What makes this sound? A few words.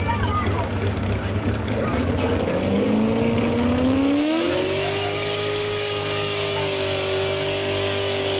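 truck engine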